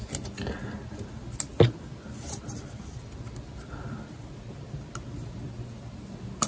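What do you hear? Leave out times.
A few faint, scattered clicks of small metal knife parts handled by hand as the lock bar and omega spring of a Benchmade Bugout are fitted into its handle; otherwise near silence.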